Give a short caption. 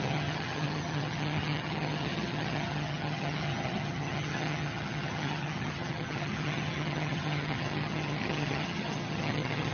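Motorcycle engine running at low road speed while riding, with steady road and wind noise.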